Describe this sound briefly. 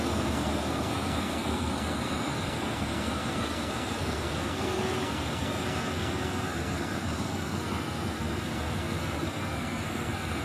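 A diesel-hauled express passenger train approaching and entering the station on the adjacent track.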